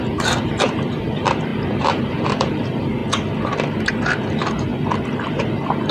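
Close-miked chewing and biting of fried fish: irregular crisp crunches and wet mouth clicks, a few louder than the rest.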